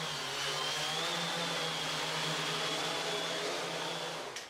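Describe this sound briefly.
Custom quadcopter's electric motors and propellers whirring with a steady high whine and low hum while it hovers.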